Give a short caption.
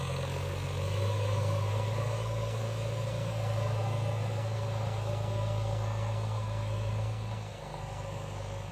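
JCB 3DX backhoe loader's diesel engine working under load as the machine pushes and levels soil, its note rising and falling with the throttle.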